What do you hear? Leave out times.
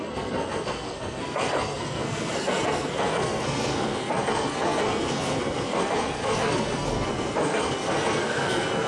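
JR East E233-series electric commuter train pulling into the platform. Its wheels clack over points and rail joints.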